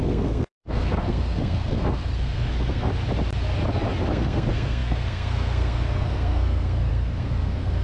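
Heavy wind buffeting the microphone over a steady, loud rush of water. The sound cuts out completely for a moment about half a second in.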